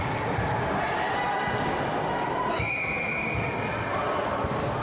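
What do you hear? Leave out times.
Busy, echoing sports-hall din: volleyballs thudding and bouncing on the hardwood floor, with players' and spectators' voices and shouts throughout.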